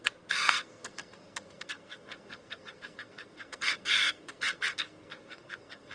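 A cardboard product box handled in the hands: two louder scraping rustles, one just under half a second in and one about three and a half seconds in, over a steady run of small quick clicks.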